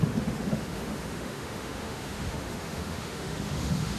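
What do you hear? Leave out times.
Heavy rain falling on concrete pavement: a steady wash of drops splashing on the wet surface. Low rumbles swell and fade several times.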